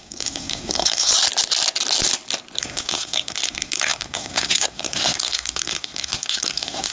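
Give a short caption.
Foil wrapper of a Topps baseball card pack being torn open and crinkled by hand: a long run of sharp, irregular crackles with brief pauses.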